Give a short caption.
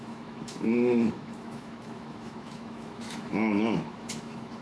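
Mouth sounds of a man eating pizza.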